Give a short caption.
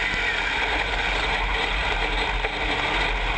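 Dirt late model race car's V8 engine at racing speed, heard from inside the cockpit, loud and continuous, its pitch rising and falling through the laps.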